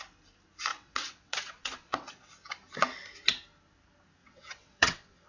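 Tarot cards being drawn from a hand-held deck and laid down on a table: a run of short, irregular clicks and taps, with one sharper click about five seconds in.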